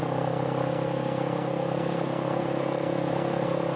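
Small motorcycle engine running steadily at an even pitch, cutting in abruptly just after the start.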